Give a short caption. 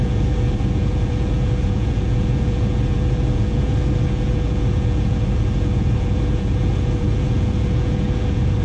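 Bell 407 helicopter in steady flight: the constant low drone of its rotor and single turboshaft engine, with a steady whine held throughout.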